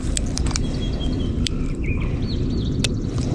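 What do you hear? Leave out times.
Birds chirping over a low steady rumble.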